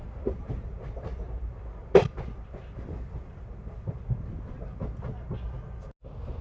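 Train running, heard from on board: a steady low rumble with scattered clicks and knocks of the wheels over the track, the loudest a sharp knock about one and a half seconds in. The sound cuts out for an instant near the end.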